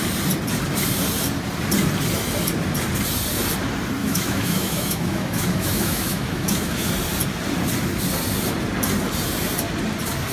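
An onion packing line running: a steady mechanical hum from the conveyors and machinery, broken by short hisses of compressed air that come irregularly, about once a second.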